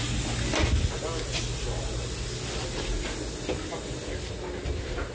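Interior door knob turned and the latch clicking as a door is opened, with a second sharp click under a second later, then a faint steady hiss.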